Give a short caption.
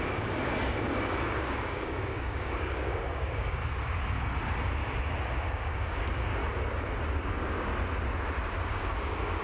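Airbus A320-214's CFM56 turbofan jet engines.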